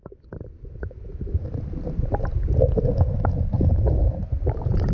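Muffled rumbling and sloshing of water heard through a submerged camera's housing, building over the first two seconds and then staying loud, with scattered small clicks and knocks.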